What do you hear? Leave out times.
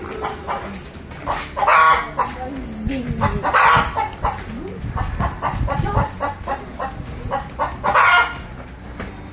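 Chickens clucking steadily.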